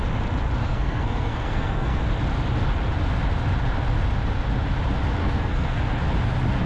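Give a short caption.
Steady road noise of a vehicle driving along a city street, heaviest in the low end.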